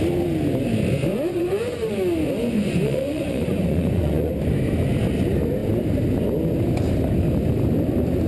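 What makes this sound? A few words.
motorcycle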